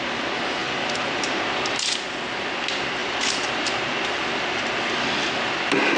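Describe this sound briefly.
Metal brake pad hardware clicking and knocking as it is handled and fitted at the caliper bracket: a few light clicks.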